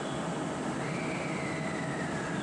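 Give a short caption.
521 series electric multiple unit standing at a station platform, its onboard equipment humming steadily over a constant noise.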